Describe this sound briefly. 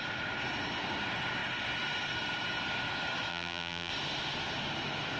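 McDonnell Douglas DC-8 freighter's four jet engines running at taxi power as it rolls past: a steady rushing jet noise with a few thin, steady high whining tones.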